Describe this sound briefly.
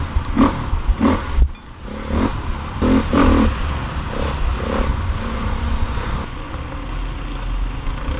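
Off-road motorcycle engine running hard under throttle, rising and falling with the riding, with rattling and clatter from the bike over rough ground, heard from a helmet-mounted camera.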